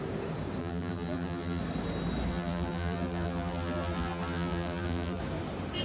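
A low, steady rumble of distant engine noise. It swells about halfway through and eases off again near the end.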